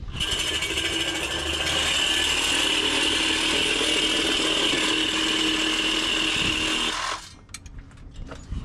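A power tool running steadily for about seven seconds with a high whine, starting about half a second in and cutting off suddenly near the end.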